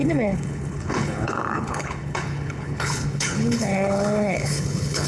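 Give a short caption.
Fried rice sizzling on a teppanyaki griddle.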